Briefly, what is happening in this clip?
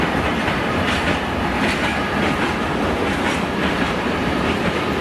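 Long freight train of covered wagons rolling past behind a Class 66 diesel locomotive: a steady rumble of wagon wheels with clickety-clack over rail joints.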